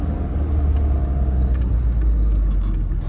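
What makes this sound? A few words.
car exhaust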